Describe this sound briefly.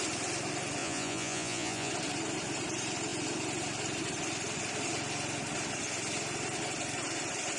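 A small petrol engine running steadily and loudly, with a few slight swells in level.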